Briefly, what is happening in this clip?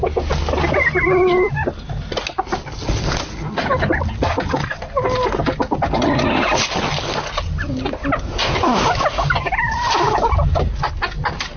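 A flock of chickens, hens and roosters, clucking and calling on and off, with many quick clicks and taps among the calls.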